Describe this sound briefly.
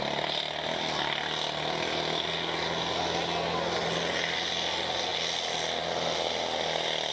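Farm tractor's diesel engine running hard under full load as it pulls a weight sled, its smoke stack belching black smoke.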